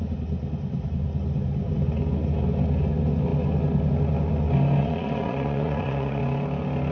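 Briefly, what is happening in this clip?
A few sharp knocks.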